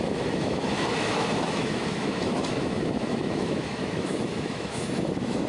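Passenger train running at speed, heard from an open window of a coach: a steady, loud rumble of wheels on the track.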